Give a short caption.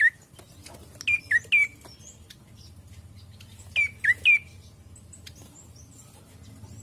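Prenjak coki singing: runs of loud, sharp chirps, each a quick downward slur, from a few notes up to about a dozen in a row, with short pauses between runs. A few brief, higher buzzy phrases are mixed in.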